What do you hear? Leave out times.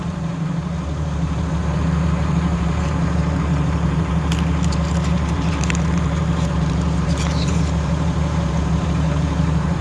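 Hitachi Zaxis 210F-5G excavator's diesel engine idling steadily.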